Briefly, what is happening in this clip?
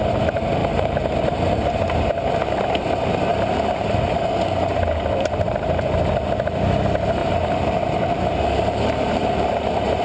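ATV engine running under changing throttle, its pitch rising and falling as it rides a rough, muddy trail.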